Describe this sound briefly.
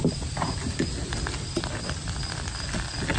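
Knife and fork clicking and scraping against a calzone in a cast iron pan, scattered faint clicks, over a steady pulsing insect chirp.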